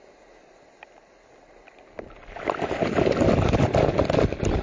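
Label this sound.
waterfall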